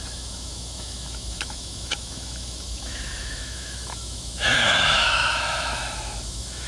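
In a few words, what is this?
outdoor ambience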